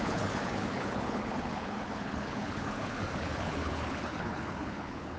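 2004 Honda CB750 (RC42) air-cooled inline-four running steadily at idle through an SP Tadao titanium full exhaust, easing off slightly near the end.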